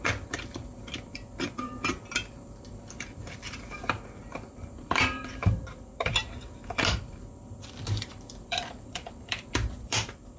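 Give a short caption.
Irregular plastic clicks and light knocks of AA batteries being pressed into a handheld multimeter's battery compartment and the compartment cover being fitted back on.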